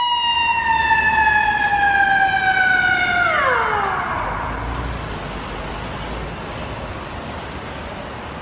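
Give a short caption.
Fire engine's Federal Q2B mechanical siren winding down.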